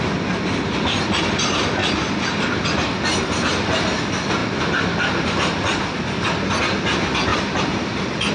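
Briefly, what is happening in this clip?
A freight train of covered goods wagons rolling past, its steel wheels clattering steadily over the rail joints in a continuous clickety-clack over a rumble.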